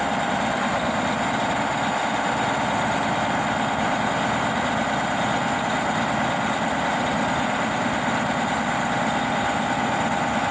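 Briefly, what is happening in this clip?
Diesel engine of a Freightliner M2 114SD truck idling steadily with a constant whine over it, driving the hydraulics of its Fassi knuckleboom crane as the boom unfolds.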